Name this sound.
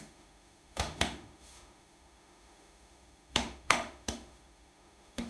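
tapping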